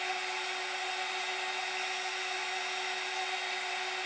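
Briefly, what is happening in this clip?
Embossing heat gun blowing steadily with a constant motor hum while it melts embossing powder on a stamped card.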